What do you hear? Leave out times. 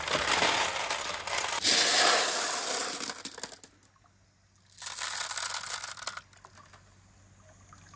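Many marbles rolling and clattering down a handmade wooden marble run: long waves of dense rattling and clicking that swell and fade over and over.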